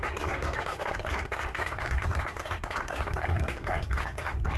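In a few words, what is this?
applause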